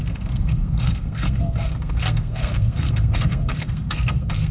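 Hand ratchet clicking, about three clicks a second, as a fastener on the headlight housing is turned. The clicking stops shortly before the end.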